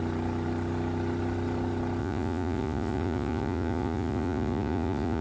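Boat engine running steadily at a constant pitch, over an even hiss.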